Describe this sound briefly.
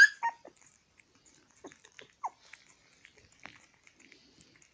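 Newborn puppy eating boiled egg yolk from fingers: quiet licking and smacking throughout.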